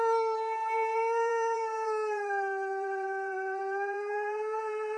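A husky howling in one long unbroken call that holds nearly level and sags slightly in pitch. It is a protest at being told to get out of the bathtub.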